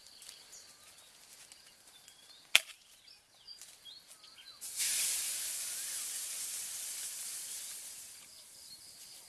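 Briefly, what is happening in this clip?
A hot wok sizzling.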